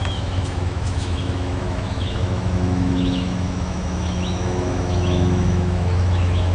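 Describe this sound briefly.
Outdoor summer ambience.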